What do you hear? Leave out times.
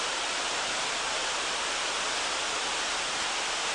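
Steady rush of water cascading over a stepped weir.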